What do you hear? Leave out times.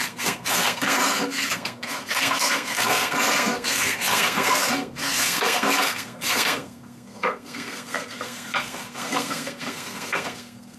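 Hand edge tool cutting oak by hand.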